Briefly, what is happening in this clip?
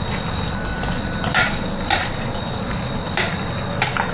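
A hand mixing marinated chicken pieces in a ceramic bowl: about six irregular sharp clicks as the hand knocks against the bowl, over soft handling noise. A faint steady high-pitched whine runs underneath.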